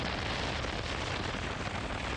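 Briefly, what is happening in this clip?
Wind buffeting the microphone of a camera mounted on a KTM 1290 motorcycle riding at about 60 to 85 km/h, with the bike's engine running under it: a steady, heavy low rumble.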